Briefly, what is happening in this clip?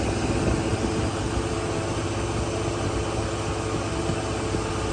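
An engine running steadily under way, its low drone held at one pitch beneath a loud rushing noise.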